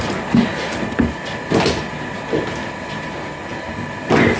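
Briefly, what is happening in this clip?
Cardboard packaging being handled: a printed sleeve slides off a brown cardboard box, with rustling scrapes and a few sharp knocks of the box.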